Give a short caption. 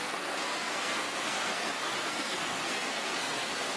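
Waterfall pouring into a rocky pool.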